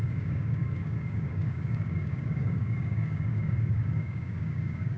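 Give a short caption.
Lockheed C-5 Galaxy's turbofan jet engines in flight: a steady low roar with a thin high whine held at one pitch.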